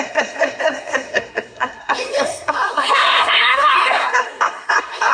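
Girls laughing: a quick run of short ha-ha pulses, about five a second, then a louder, longer laugh about two and a half seconds in, followed by more short bursts.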